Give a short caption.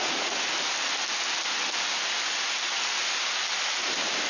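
Steady hiss of heavy thunderstorm rain.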